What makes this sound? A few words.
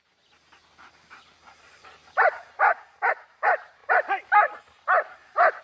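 dog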